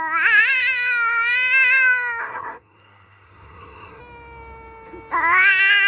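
A black-and-white cat yowling in long, drawn-out, wavering calls. A loud call lasts nearly three seconds, then comes a softer call that slowly falls in pitch, then another loud wavering yowl near the end.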